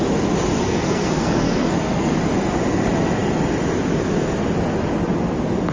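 Steady low rumbling noise on the open deck of a bulk carrier, with a single brief tick near the end.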